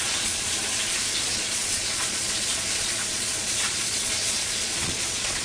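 Sea bream fillets sizzling in a little olive oil in a frying pan on a gas burner, just turned onto their flesh side: a steady hiss with faint crackles.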